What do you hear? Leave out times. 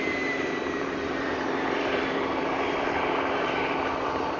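Aircraft turbine engine running at close range.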